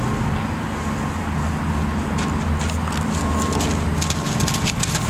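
A steady low engine drone with a constant hum; its deepest rumble drops away about four seconds in, with a few faint clicks over it.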